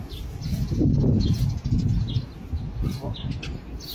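Small birds chirping repeatedly, with a brief louder low rumble about a second in.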